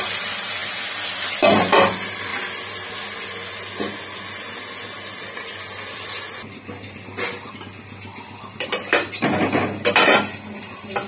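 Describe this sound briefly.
Metal spatula scraping and knocking against a metal kadai as onions and green capsicum are stir-fried, over a steady sizzle.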